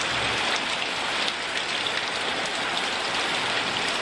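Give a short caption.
Heavy rain falling steadily on leaves and trees: a dense, even hiss of drops that holds constant throughout.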